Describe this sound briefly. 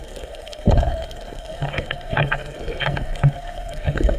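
Muffled water sloshing and bubbling heard from under the surface, with irregular low thumps and a few clicks.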